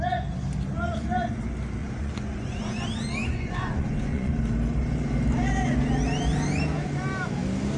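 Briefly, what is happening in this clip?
Several motorcycle engines running at low revs as the riders creep forward in a slow race, with a crowd's voices and shouts over them.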